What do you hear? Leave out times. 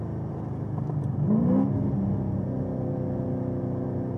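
Supercharged 6.2-litre V8 of a Chevrolet Camaro ZL1 1LE on track. It pulls up through the revs in third gear.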